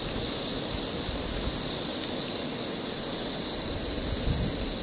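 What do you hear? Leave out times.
Portable gas camping stove burning under a pot as water heats: a steady hiss over an uneven low roar.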